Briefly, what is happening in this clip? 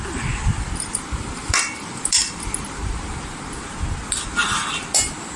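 Several sharp clinks of stainless-steel plates and tableware knocking together.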